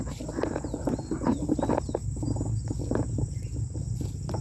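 Insects chirring in one steady, high, unbroken tone, over irregular footsteps and rustling of someone walking through muddy, leafy ground, the loudest step about one and a half seconds in.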